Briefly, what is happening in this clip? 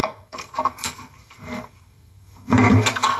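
Metal tools and engine parts handled on a wooden workbench: a few separate clunks and clatters.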